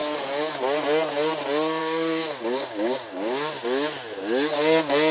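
Dirt bike engine revving up and down again and again as the throttle is worked through soft sand, its pitch climbing and falling every half second to a second, then dropping off near the end.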